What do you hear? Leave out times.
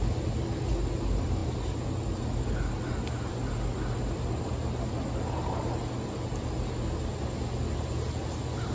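Outdoor ambience.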